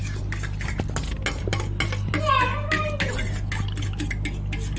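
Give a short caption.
Metal spoon stirring powdered milk into milk in a steel bowl, clinking rapidly and repeatedly against the sides, over a steady low hum.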